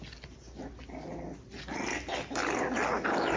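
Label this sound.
puppy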